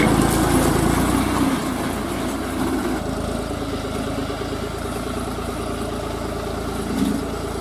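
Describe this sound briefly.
Diesel tractor engine running under load as it hauls a high-piled sugarcane trailer along a muddy track. It grows louder as it comes closer.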